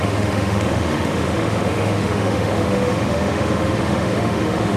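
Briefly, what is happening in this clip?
Heavy-haul truck's diesel engine running steadily at low speed, an even, unbroken drone.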